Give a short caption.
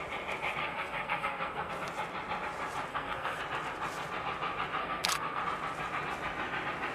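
Steam locomotive approaching under power, its exhaust beating steadily with hissing steam, growing louder as it nears.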